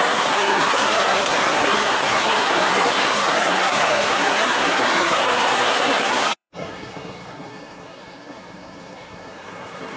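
Shallow rocky creek rushing over stones in a steady wash. About six and a half seconds in it breaks off for an instant and comes back quieter.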